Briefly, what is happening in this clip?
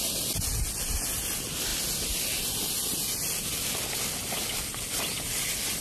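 Steady outdoor ambience in a grassy field: a high, even hiss with a thin high steady whine, a little rustling and a few soft clicks.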